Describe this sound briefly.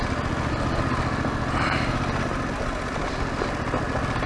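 Yamaha Tracer 7's 689 cc parallel-twin engine running steadily while the bike is ridden.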